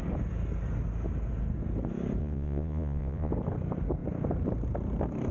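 Wind buffeting the microphone while riding a Yamaha XMAX 300 maxi-scooter at speed, over a steady low drone of engine and road noise.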